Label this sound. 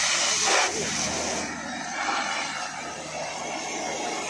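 fire hose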